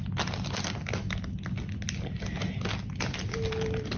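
Foil booster-pack wrappers crinkling as they are handled, in quick irregular crackles.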